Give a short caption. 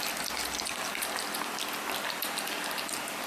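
Kittens and their mother cat eating from a plate: many small, wet chewing and licking clicks, over a steady low hum.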